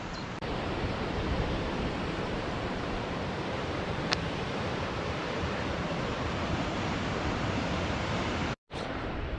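Steady rushing noise of wind and surf on the coast, with a brief break to silence about eight and a half seconds in.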